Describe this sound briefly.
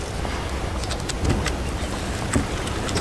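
Metal fork tapping and scraping on an enamel plate as it breaks apart fried fish in sauce.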